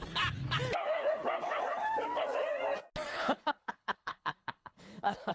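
A dog yipping and whimpering with a wavering, high-pitched cry. After a sudden cut about two and a half seconds in, a fast run of short, evenly spaced calls follows, about four a second.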